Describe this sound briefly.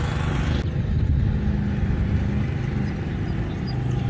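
Low, steady hum of a small engine running.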